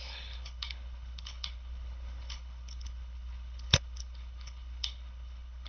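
Scattered light clicks of a computer mouse, about half a dozen, with one louder click about three and a half seconds in, over a steady low hum.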